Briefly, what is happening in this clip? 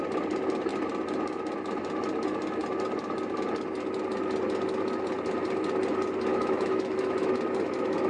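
Hendey metal lathe running steadily with a boring bar cutting inside the spinning workpiece: a steady hum with a fast, even rattle.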